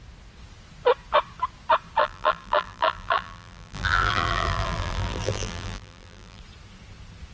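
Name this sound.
wild turkey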